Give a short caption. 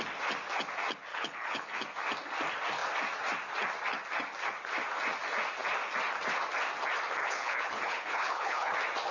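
Audience applauding.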